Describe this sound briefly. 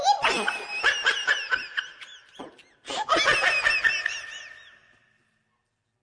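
Children laughing and giggling in two bursts.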